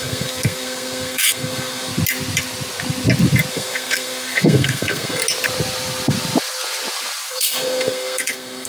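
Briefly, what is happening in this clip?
Irregular clicks, taps and knocks from hand work with tools and parts, over a steady low hum.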